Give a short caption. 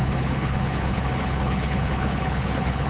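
Water taxi's engine running steadily while the boat is underway: a loud, even low drone with a thin steady whine above it.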